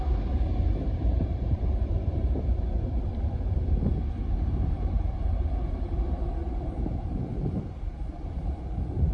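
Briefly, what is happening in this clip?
Twin-engine jet airliner on its takeoff roll, engines at takeoff thrust.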